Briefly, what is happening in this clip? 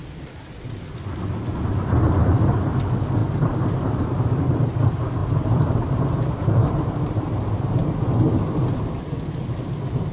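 Thunder rumbling in a thunderstorm.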